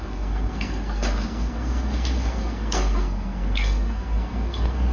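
Close-up eating sounds: wet chewing and squishing, with three or four sharp clicks of utensils, over a low hum.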